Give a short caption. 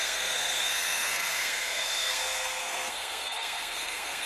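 Revlon One-Step hair dryer brush running: a loud, steady rush of blown air with a motor whine.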